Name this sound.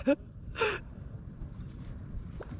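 laughter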